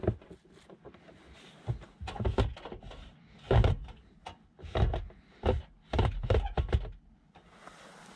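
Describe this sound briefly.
A portable gas camping stove being handled and stowed: a run of irregular knocks, clacks and scrapes of its metal case against plastic, over rustling.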